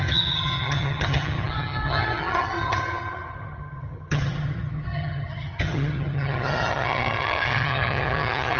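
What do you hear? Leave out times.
Volleyball rally: sharp smacks of the ball being served, struck and hitting the hardwood floor.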